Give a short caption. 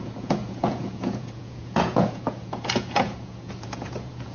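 Irregular clicks and taps of a screwdriver and hard plastic as the captive screws of a Roomba's bottom plate are backed out and the plate is handled, in loose clusters of sharp clicks.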